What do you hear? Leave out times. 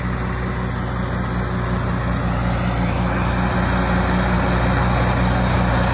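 Small farm tractor engine running steadily as the tractor drives closer, growing louder.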